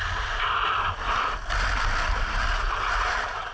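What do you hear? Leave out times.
Snowboard riding down a groomed slope.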